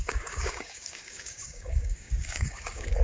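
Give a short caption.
A young Border Collie splashing and wading in shallow water at the bank, with irregular sloshing and small splashes.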